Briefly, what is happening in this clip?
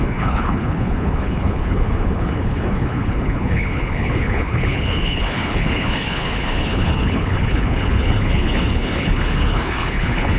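Diesel engine of a heavy tractor-trailer running as the truck creeps across a ro-ro ship's steel car deck: a steady, loud rumble with a faint high whine that comes and goes.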